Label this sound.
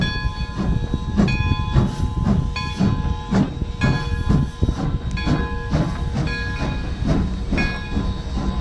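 steam locomotive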